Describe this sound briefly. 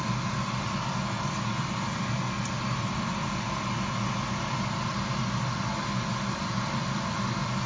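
A steady machine hum from the repair bench, even throughout, with a few faint, light metallic clicks from tweezers and small tools handled on the bench.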